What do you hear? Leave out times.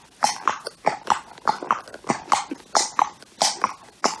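A thoroughbred horse's hooves clopping on a wet tarmac road at a walk.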